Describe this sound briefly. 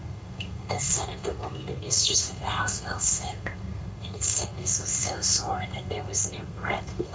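A person whispering Bible verses aloud: soft breathy phrases with sharp hissing s-sounds and short pauses between them.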